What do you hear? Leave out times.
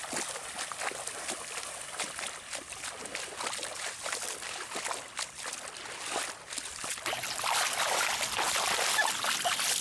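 Feet wading through ankle-deep seawater.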